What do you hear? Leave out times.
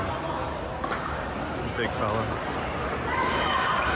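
Pickleball paddles striking a hard plastic ball in a rally, sharp pops at irregular intervals.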